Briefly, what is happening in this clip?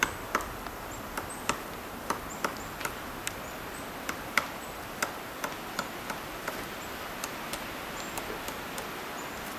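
Pileated woodpecker chiselling into a dead tree trunk.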